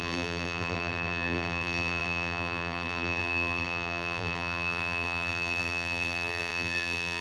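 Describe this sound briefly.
Freight train of loaded covered hopper cars rolling through a curve, its steel wheels squealing against the rail in several steady high-pitched tones.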